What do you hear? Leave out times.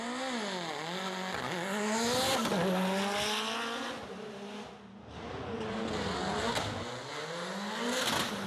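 Hillclimb race car engines accelerating flat out. The pitch climbs through each gear and drops back at every upshift, over and over.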